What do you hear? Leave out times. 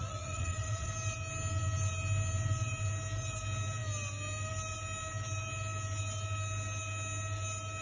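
Jeweller's rotary micro-motor handpiece running with a steady high whine while its small cutting bit works gold chain links.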